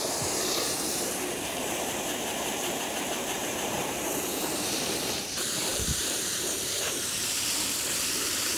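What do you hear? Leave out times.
Garden hose spraying water onto a window air conditioner's fan and coils.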